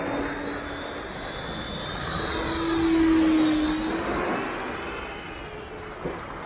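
Dynam Meteor V3's 12-blade 70 mm electric ducted fan whining as the RC jet makes a low pass, growing louder to a peak about two and a half to three and a half seconds in and then fading as it flies away.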